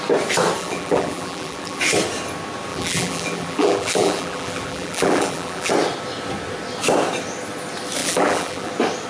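Hard plastic toy dump truck clattering and scraping on a concrete floor as a baby monkey pushes it and climbs onto it: a string of irregular sharp knocks, about one a second.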